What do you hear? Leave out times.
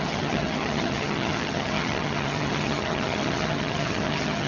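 HDPE pipe shredding and crushing line running: a loud, steady machine noise from the crusher and conveyor, with a faint steady tone through it.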